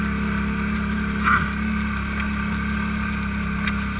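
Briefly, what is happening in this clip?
ATV engine running steadily as the quad rides a rough dirt trail.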